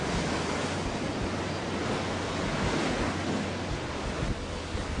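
Rough sea surging and breaking against a harbour breakwater, a steady wash of surf, with wind blowing on the microphone.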